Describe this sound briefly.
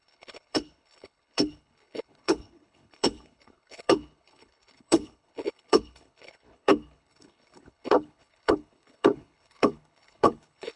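Machete chopping into wood.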